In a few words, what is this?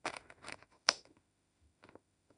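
plastic bag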